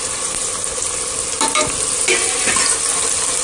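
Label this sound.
frying onions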